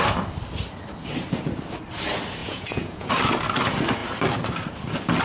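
Handling noises: irregular rustling and scraping with a few sharp knocks, as a person moves down beside the mower and shifts things about.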